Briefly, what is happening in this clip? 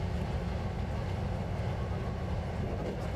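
KTR700-series diesel railcar running along the line, a steady rumble of engine and wheels on the rails, with a few sharp clicks from the track.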